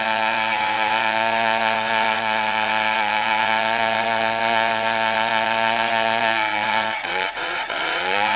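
Small two-stroke motorcycle engine held at high revs, a steady high buzz. About seven seconds in, the revs drop, climb again briefly and then fall away.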